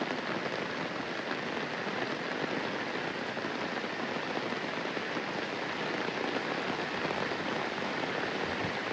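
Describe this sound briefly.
Heavy rain falling steadily, a dense, even hiss of drops that neither builds nor fades.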